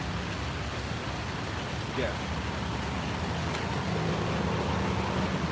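Steady city street traffic noise, with a vehicle engine's low hum coming through more clearly in the second half.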